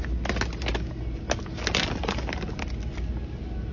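Crinkling and clicking of a plastic dog-treat bag being taken off a pegboard hook and handled, loudest about two seconds in, over a low steady hum.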